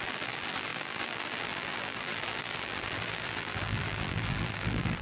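Heavy rain pouring down in a strong wind, a steady hiss. About four seconds in, low rumbling gusts of wind buffet the microphone.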